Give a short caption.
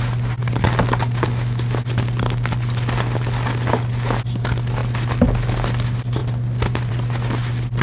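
Hands squeezing and crumbling purple-dyed reformed gym chalk blocks into powder: a continuous run of crisp crunches and crackles, over a steady low hum.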